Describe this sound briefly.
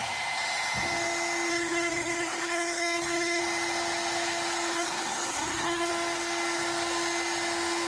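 CNC router spindle running at high speed with a small end mill cutting outlines into a thin black sheet: a steady whine over a cutting hiss.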